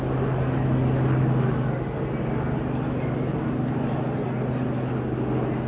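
A steady low engine drone with overtones over outdoor street noise, slightly louder a second or two in.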